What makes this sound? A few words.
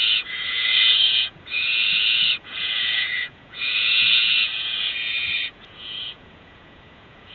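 barn owl chick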